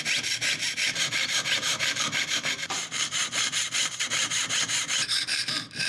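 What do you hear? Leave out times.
Jeweler's saw with a fine blade cutting through thin sheet metal in rapid, even strokes, piercing out the openings of an engraved pendant design. The rasping runs steadily throughout.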